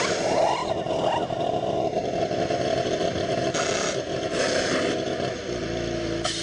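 IndyCar pit stop: pneumatic wheel guns fire in several short bursts over the car's running engine while the tyres are changed.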